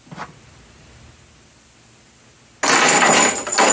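Metal lamp chain clinking: a small click of a link against the lamp's top ring, then, about three seconds in, a loud jangling rattle of links as the chain is lifted and drawn taut under the weight of the lamp, with one last clink.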